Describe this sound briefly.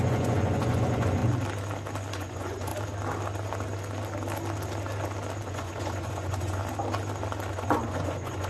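Thick curry gravy simmering in a pot.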